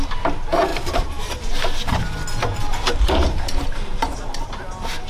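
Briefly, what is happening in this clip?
Irregular clicks, knocks and rubbing of parts being handled and fitted in a car's engine bay, as an intake pipe and its mounting arm are worked into place.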